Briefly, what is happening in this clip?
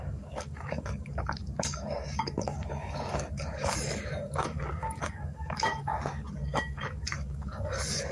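Close-miked eating of bakso.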